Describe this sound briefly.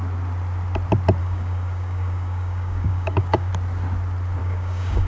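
Steady low electrical hum under a scattering of light clicks and knocks.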